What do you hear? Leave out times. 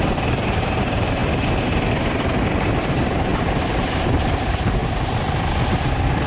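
Sodi kart engine running hard on track, its pitch rising and falling, under heavy wind noise on an onboard camera microphone.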